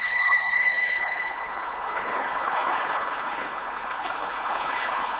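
A single strike of a small metal altar bell, its clear high tones ringing out and fading over about two seconds, followed by a soft lingering wash of sound.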